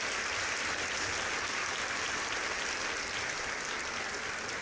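Crowd applauding, dense steady clapping that slowly fades.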